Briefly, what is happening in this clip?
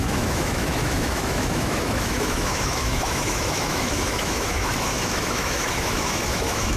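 Amphibious remote-control toy vehicle paddling across water, its treads churning and splashing, with wind noise on the microphone.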